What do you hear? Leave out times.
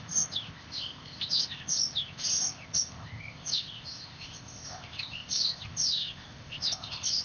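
A black-throated canary (blackthroat) singing without pause: a fast run of high, sharp chirps and trills.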